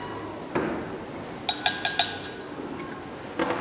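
A spoon clinking against the side of a small glass jug while stirring a liquid mixture. There is a quick run of about four light clinks about two seconds in, with single clinks before and near the end.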